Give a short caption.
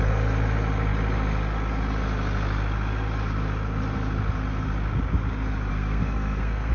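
Bobcat M970 skid-steer loader's engine running steadily while it works a snowy driveway.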